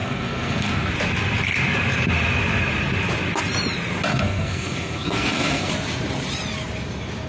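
Young kittens giving faint, thin, high-pitched squeaky mews, mixed with a few sharp knocks and a short scuffle as they move about; the loudest sound is a sharp knock a little past halfway.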